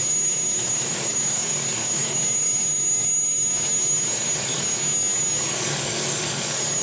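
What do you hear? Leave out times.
The gas turbine engine of the Squirt 2 turbine jet boat running steadily, giving a loud, constant high-pitched whine over a rushing noise.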